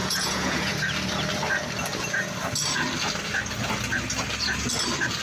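Super Nafees 22 stationary diesel engine being turned over by a hand crank: a short squeak about twice a second as the crank goes round, with a sharp metal clank every two seconds or so. The engine has not yet started.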